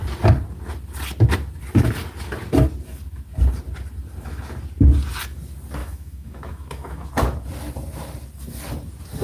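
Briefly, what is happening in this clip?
Irregular knocks, thumps and rustles of laundry being handled in the drum of a stopped tumble dryer, with its door being moved.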